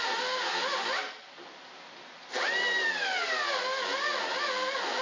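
A small high-speed power tool runs twice. The first run stops about half a second in, and the second starts about halfway through. Its whine drops in pitch right after it starts and wavers up and down as it works under varying load.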